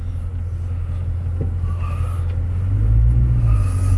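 Dodge Challenger SRT's V8 engine rumbling low and steady, heard from inside the cabin while the car rolls slowly, swelling louder about three seconds in.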